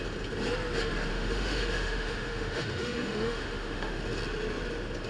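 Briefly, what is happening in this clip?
Dozens of off-road dirt bike engines revving at once in a mass start, blending into one dense, continuous din that comes in suddenly. A few sharp knocks stand out.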